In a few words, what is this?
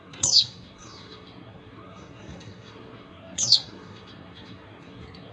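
white-eye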